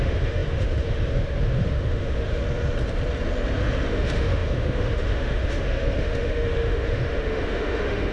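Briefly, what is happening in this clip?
Wind rumbling on the microphone of a bicycle rolling down a street.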